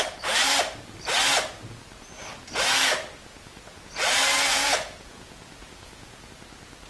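Cordless drill with a 3.2 mm bit, run in five short trigger bursts that each spin up quickly, opening up the front rivet hole in a wing rib. The last burst is the longest, and the drill stops about four and a half seconds in.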